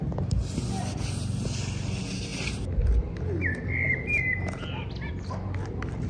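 A small bird chirping: a few short, high calls about three and a half seconds in, over a faint low hum, with a soft hiss for a couple of seconds before them.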